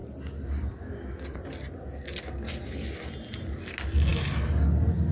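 Paper brochure being handled and shifted, with light scrapes and clicks, a sharp click about three and a half seconds in, then low rumbling handling noise.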